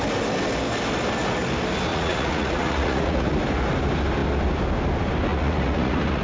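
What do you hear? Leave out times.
Jet airliner engines running at high power.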